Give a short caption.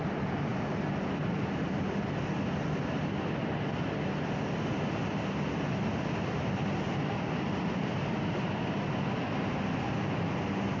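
Coupled E6-series and E5-series Shinkansen trains pulling out of the platform and gathering speed: a steady rolling rumble.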